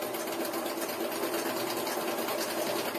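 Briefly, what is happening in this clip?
Jiangdong 8 hp single-cylinder diesel engine being started.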